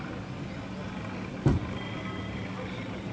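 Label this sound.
background noise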